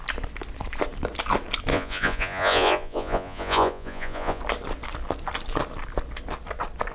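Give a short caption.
Close-miked eating sounds: biting and chewing sauce-glazed braised pork, a steady run of sharp wet clicks with a few louder bites spread through.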